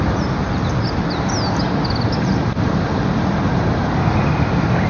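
Steady low wind rumble on the microphone, with small birds chirping in short, high, falling notes through the first half and again near the end.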